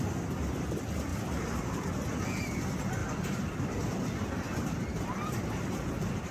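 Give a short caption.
Spinning fairground ride in motion, heard from a seat on the ride: a loud, steady rumble, with a few faint voices calling over it.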